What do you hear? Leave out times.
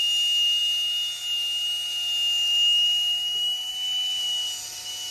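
Cordless brushless drill (Milwaukee FUEL) spinning a sanding pad against a wet plastic headlight lens.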